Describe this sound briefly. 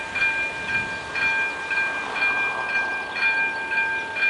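Level-crossing warning bell ringing in an even, repeating rhythm.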